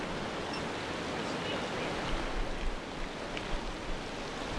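Wind buffeting the microphone over a steady rushing hiss, with gusts growing stronger about two seconds in.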